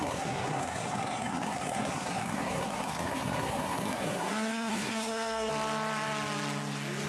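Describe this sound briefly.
Racing snowmobile engines at full throttle on a drag strip.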